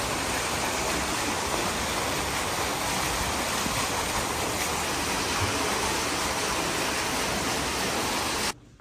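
Small fountain jets splashing into a shallow stone-lined pool, a steady even rush of water that cuts off abruptly about eight and a half seconds in.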